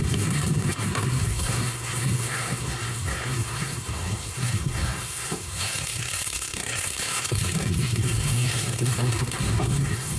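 Cyclocross bike being raced over rough ground: mechanical rattle and clicking from the bike, with a freewheel ratcheting, over a steady low rumble that swells near the start and again about eight seconds in.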